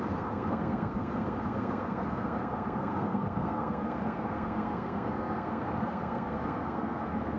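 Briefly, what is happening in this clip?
Steady road noise and drivetrain hum inside a pickup truck's cab at highway speed, with the tyres running on concrete pavement while the truck tows a camper.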